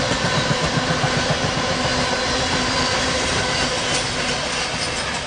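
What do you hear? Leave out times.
Freight train tank cars rolling past on steel wheels.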